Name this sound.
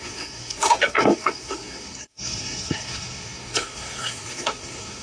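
bamboo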